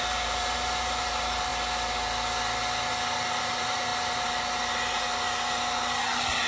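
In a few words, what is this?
heat gun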